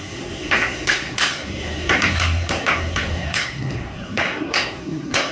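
Sharp metallic clicks and clinks, about a dozen at an irregular pace, some ringing briefly: a steel hand tool knocking against the stainless steel roller discs and screw heads of a sliding-door fitting as its screws are driven.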